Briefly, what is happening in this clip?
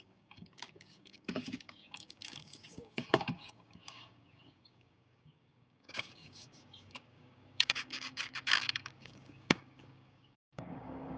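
Handling noise on the camera as it is set up: irregular taps, knocks and scrapes close to the microphone.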